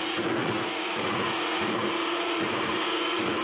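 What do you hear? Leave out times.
FAR electric hand mixer running steadily with a constant motor whine, its beaters whipping egg whites as hot sugar syrup is poured in for an Italian meringue.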